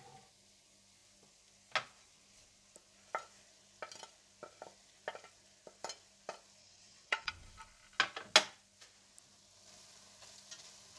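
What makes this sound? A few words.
cooking pot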